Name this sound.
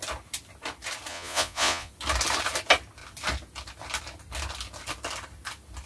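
plastic bag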